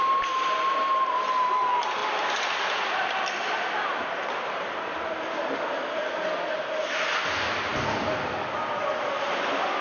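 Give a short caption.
Ice hockey play in a small rink.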